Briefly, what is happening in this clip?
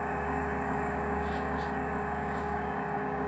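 A steady hum made of several held tones, with a few faint soft ticks scattered through it.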